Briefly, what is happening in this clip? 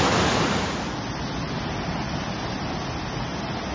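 Flash-flood water rushing and churning in a loud, dense, steady rush.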